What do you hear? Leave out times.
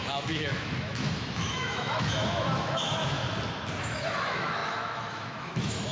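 Youth basketball game in a large echoing gym: a ball being dribbled, sneakers squeaking on the hardwood, and children and adults calling out.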